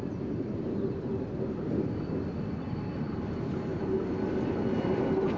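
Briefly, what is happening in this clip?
Diesel-electric locomotives BL29 and XR550 running light.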